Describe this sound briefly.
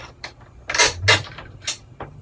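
Irregular light metallic clicks and taps as bolts are handled and turned in by hand on a wooden drum carder's brush mount.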